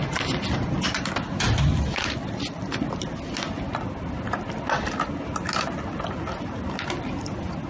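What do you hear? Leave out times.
Handling noise of a plastic syringe, tubing and plastic wrapping in gloved hands: irregular small clicks and rustles.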